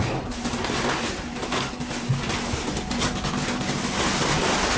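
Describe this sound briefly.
Thin white plastic shopping bags rustling and crinkling as items are pulled out of them, with many small crackles.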